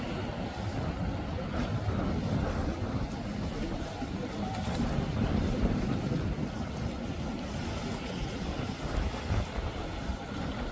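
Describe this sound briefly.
Large motor yacht running past under power: a steady low engine rumble mixed with the rush of water from its bow wake.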